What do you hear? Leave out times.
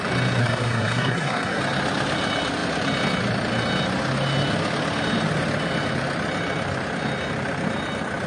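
Dump truck reversing alarm beeping at a steady even rate over a diesel engine running.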